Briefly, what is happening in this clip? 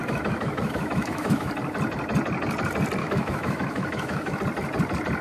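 Boat engine running steadily at a constant speed, a fast, even low pulsing, with the hiss of water and wind over it.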